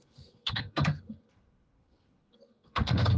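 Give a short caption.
Typing on a computer keyboard: runs of rapid keystrokes broken by short pauses between words and lines.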